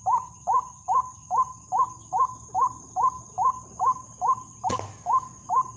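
White-breasted waterhen calls: a fast, even run of identical short 'kruak' notes, about two and a half a second. About five seconds in, a single sharp crack from an air-rifle shot.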